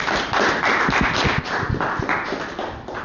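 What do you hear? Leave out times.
Audience applauding.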